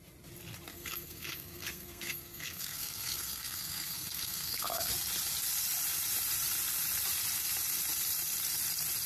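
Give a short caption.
Cooking in a kitchen.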